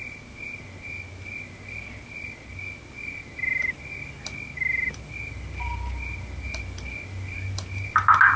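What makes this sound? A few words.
insect chirping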